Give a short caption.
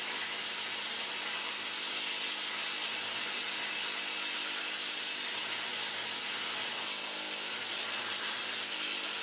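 Pneumatic planishing hammer running continuously, its dies rapidly hammering a small sheet-steel pod to stretch and shape it. It starts abruptly and keeps a steady, dense, loud rattle.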